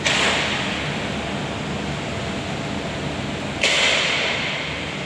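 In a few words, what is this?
hiss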